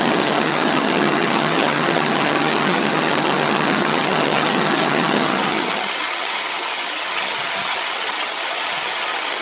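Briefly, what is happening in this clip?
Steady rain falling, heard as a dense, even hiss.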